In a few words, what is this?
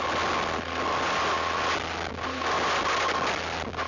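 radio static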